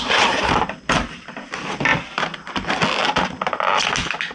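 Action figure packaging of plastic and card being torn open and crumpled: irregular crinkling and crunching that stops abruptly near the end.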